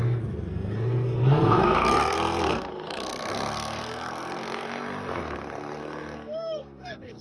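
Jeep Grand Cherokee's V8 revving hard as it launches and accelerates away: the pitch climbs steeply, drops at a gear change about two and a half seconds in, then climbs again and fades as the vehicle pulls off into the distance. A few short whooping calls come near the end.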